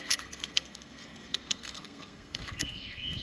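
Light, irregular clicking and rattling of a hook and lure being worked out of a largemouth bass's mouth by hand. Near the end a high, repeated chirping squeak comes in over a low rumble of handling.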